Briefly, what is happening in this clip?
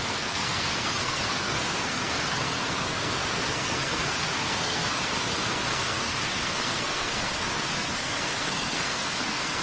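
Water pouring down a small waterfall on a forest stream, a steady rushing.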